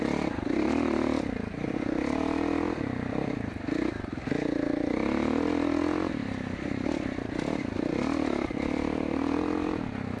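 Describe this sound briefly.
2021 Gas Gas MC450F's 450cc single-cylinder four-stroke engine running under way, the revs rising and falling again and again with the throttle as the dirt bike is ridden.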